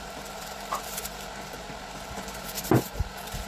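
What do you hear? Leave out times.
A few sharp taps and knocks.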